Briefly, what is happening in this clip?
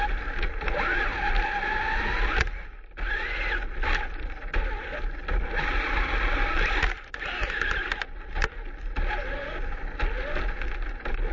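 Traxxas Slash 4x4 RC truck's electric motor and gears whining, rising and falling in pitch with the throttle, over a rough scraping as its cardboard plow pushes snow. The whine drops out briefly several times and picks up again.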